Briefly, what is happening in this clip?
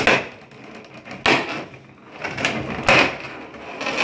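Clear plastic blister tray crackling as hands pull it apart and lift its cover.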